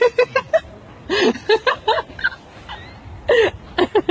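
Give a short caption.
A man laughing helplessly in three bouts of short, rapid, high-pitched bursts.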